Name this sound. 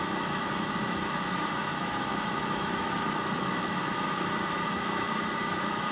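motorbike engine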